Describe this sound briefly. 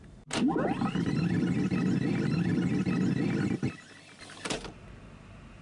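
Computer keyboard clicks as a reboot command is entered.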